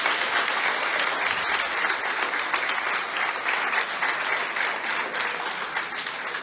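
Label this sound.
applause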